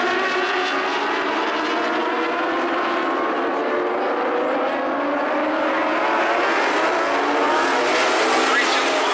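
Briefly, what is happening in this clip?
A pack of motorcycle-engined dwarf race cars at racing speed. Many high-revving engines overlap, their pitch rising and falling as the cars accelerate and lap the oval.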